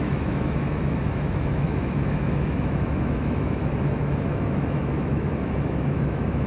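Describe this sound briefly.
Steady railway station ambience under the train shed: a continuous low hum from the trains standing at the platforms.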